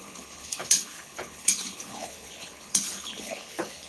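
A metal spatula stirring chicken pieces in a large aluminium cooking pot. It scrapes and clinks against the pot at irregular moments, about half a dozen times.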